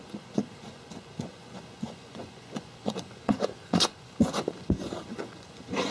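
A small hand trowel digging and scraping through crumbly beetle-larva rearing soil, with irregular scrapes and sharp clicks that come faster and louder in the second half. Near the end a hand pushes through the soil with a longer rustle.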